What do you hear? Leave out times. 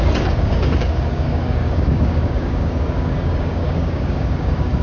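Scania N94UD double-decker bus's five-cylinder diesel engine and drivetrain running under way, heard from inside the passenger saloon.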